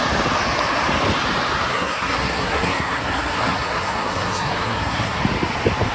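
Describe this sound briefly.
Steady city road traffic: cars and trams passing on a busy street.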